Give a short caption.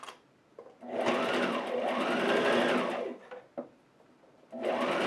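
Brother domestic sewing machine stitching a wide zigzag basting stitch through three layers of knit fabric.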